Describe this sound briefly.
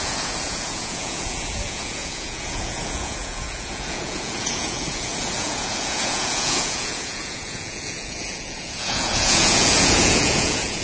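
Sea surf.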